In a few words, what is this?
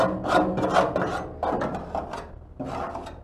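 grill scraper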